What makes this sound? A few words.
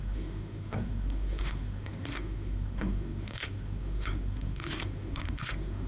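slime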